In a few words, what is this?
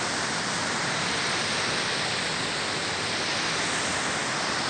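waterfall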